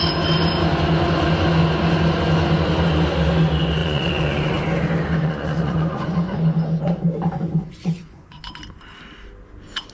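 Harrison metal lathe running with a tool cutting a cylinder-cover casting: a steady hum and cutting noise. The motor's pitch falls as the lathe winds down, and it stops about seven and a half seconds in. After that come a few light metallic clicks as a caliper is set against the part.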